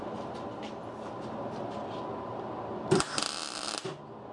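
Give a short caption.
MIG welder striking arcs on steel angle and tube.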